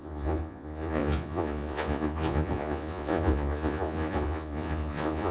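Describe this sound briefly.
Haier front-loading washing machine in its wash phase: the drum turns and wet clothes slosh and drop through the water, over a steady low motor hum.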